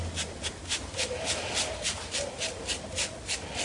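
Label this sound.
hairbrush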